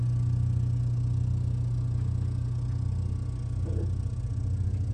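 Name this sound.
vacuum pump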